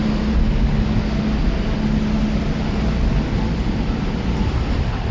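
Steady wind buffeting the microphone over a low rumble and a steady hum from the cruise ship's machinery; the hum fades out near the end.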